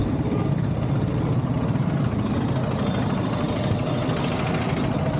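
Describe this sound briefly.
Motorcycle engine idling steadily, with road traffic noise.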